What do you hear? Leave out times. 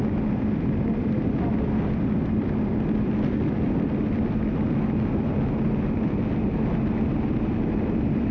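A vehicle's engine running steadily at cruising speed: a constant drone with a rushing noise over it.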